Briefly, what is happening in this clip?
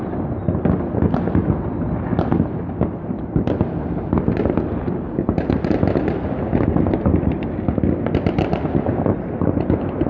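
Many fireworks and firecrackers going off at once across a neighbourhood: a dense, unbroken rattle of bangs and crackles, with no pauses.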